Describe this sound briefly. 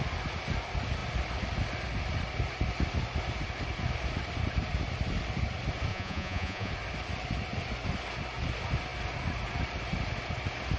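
CNC-converted X2D mini milling machine running.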